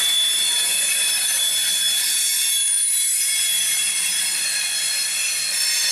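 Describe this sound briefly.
Freight train's tank cars and covered hopper rolling past, their wheels squealing in several high steady tones over the hiss of steel wheels on rail.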